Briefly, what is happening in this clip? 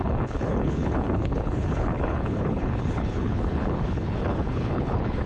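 Loud, steady rumble of wind buffeting the microphone, strongest in the low bass.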